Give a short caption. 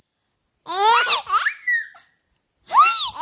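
A baby laughing and squealing happily in two bursts of high, rising-and-falling voice.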